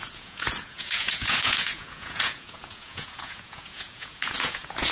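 Magazine pages being handled and turned: a few short paper rustles, the loudest about a second in.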